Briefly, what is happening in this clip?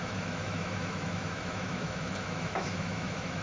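Steady whooshing hum of kitchen background noise.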